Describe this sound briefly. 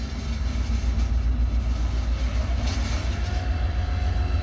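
A red DB locomotive running.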